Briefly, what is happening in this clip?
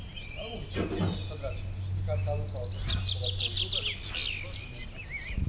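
Small birds singing in woodland: scattered chirps and a run of quickly repeated trilled notes, over a faint low steady hum.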